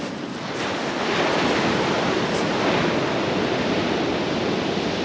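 Surf breaking and rushing on a steep shingle beach in a big swell. The wash swells up about a second in and keeps up a steady roar.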